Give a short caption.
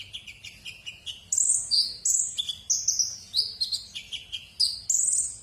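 Caged male purple-throated sunbird (kolibri ninja) singing nonstop: a fast, high-pitched stream of twittering notes and short trills.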